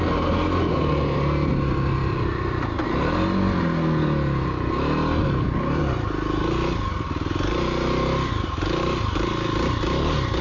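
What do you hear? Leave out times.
Kawasaki KLX300 single-cylinder four-stroke dirt bike engine running under load, its revs rising and falling again and again with the throttle.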